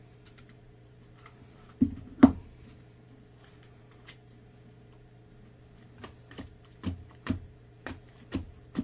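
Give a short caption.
Baseball trading cards, some in hard plastic holders, being handled and shuffled through by hand: faint scattered clicks and taps.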